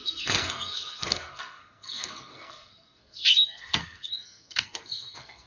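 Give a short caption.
Caged canaries chirping in short repeated calls, with wings fluttering and sharp little knocks as they hop about the perches and wire.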